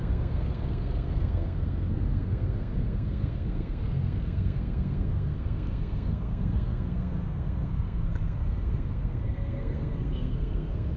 Athens, square in front of Panathenaic Stadium - evening traffic
(binaural) heavy and tiresome traffic is common in Athens. the intersection in front of me was totally jammed. as soon as some space was made the drivers took off furiously, cranking up their engines and making even more noise. (sony d50 + luhd PM-01's)